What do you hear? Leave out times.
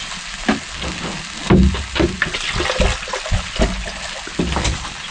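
Squash root curry frying in a pan and being stirred.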